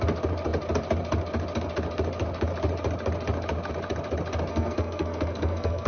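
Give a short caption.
Computerized sewing machine running a straight stitch through fabric, a fast, even needle rhythm.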